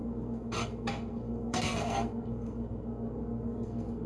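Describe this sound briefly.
A ladle clinking against a pot and a ceramic bowl as vegetable soup is served: a handful of separate clinks at irregular times.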